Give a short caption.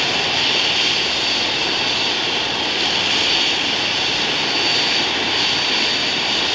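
Airbus H135 helicopter running on the ground with its main rotor turning: a steady turbine whine with a constant high tone over a rushing rotor noise, level throughout.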